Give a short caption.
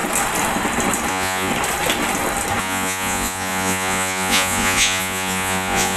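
Shower water running steadily, spraying onto wet cockatiels and a person's arm in a small tiled bathroom.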